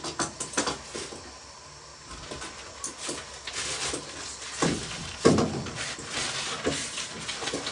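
Handling noise: scattered clicks and plastic-bag rustling as items are moved about on a high shelf, with a couple of louder dull knocks a little past halfway.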